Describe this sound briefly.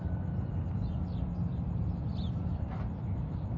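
Birds chirping in short, scattered calls over a steady low rumble of a vehicle engine.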